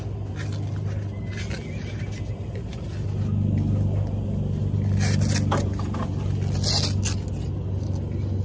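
Hook-and-loop (Velcro) straps on horse leg boots being pulled open and fastened: several short ripping sounds from about halfway through, over a steady low engine hum.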